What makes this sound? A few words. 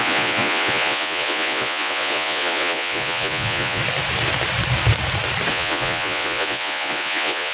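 rain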